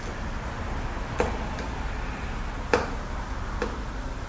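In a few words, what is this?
hand tools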